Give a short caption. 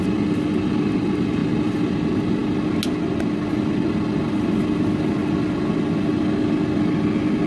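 Ninja air fryer roasting at 400°F, its fan running with a steady hum and whir.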